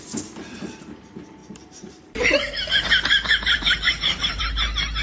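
Large cat exercise wheel rolling with a rumble and quick knocks as a cat runs in it; about two seconds in it cuts to a person giggling rapidly over a low hum.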